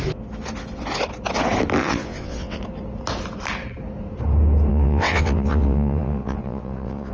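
Plastic takeout container and plastic fork being handled at close range: scraping and crinkling, with a couple of sharp clicks.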